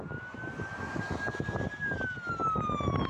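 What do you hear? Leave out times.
Ambulance siren wailing as the ambulance passes close by: one loud tone rises in pitch.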